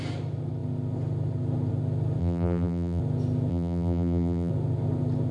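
A steady low hum, with a faint tone above it, rising slightly in level.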